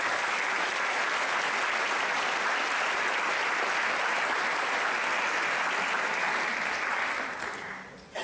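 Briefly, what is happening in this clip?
Audience applauding.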